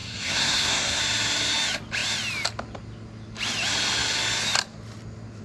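Handheld power drill working into a wooden frame post in two runs of about a second and a half each. The motor whine rises quickly to speed, holds steady, then winds down.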